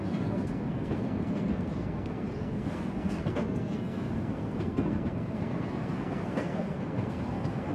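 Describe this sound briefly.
Cement tank wagons of a freight train rolling steadily past, the wheels giving scattered sharp clicks over the rails.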